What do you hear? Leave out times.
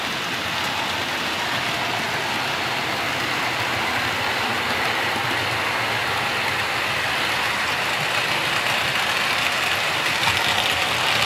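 OO gauge model trains running on the layout.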